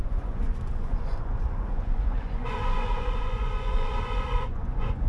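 A vehicle horn sounds one long held honk of about two seconds near the middle, over the steady rumble of a vehicle driving on a rough road.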